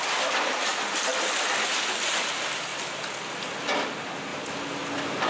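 Komatsu excavator with a demolition grapple tearing into a building's upper wall: a continuous clatter of crunching, splintering wood and falling debris, with sharp cracks about three and a half seconds in and again near the end, over the hum of the machine's engine.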